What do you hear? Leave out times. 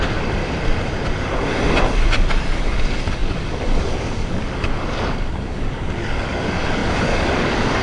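Small surf waves breaking and washing up the beach, with wind on the microphone and a few light clicks.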